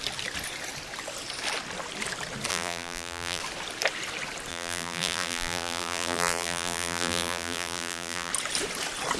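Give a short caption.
Sea water splashing and lapping against a moving boat's hull in many small, irregular slaps over a steady wash of choppy water.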